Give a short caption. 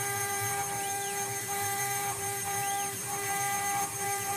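CNC router spindle carving a stone slab under water coolant: a steady whine over a grinding hiss.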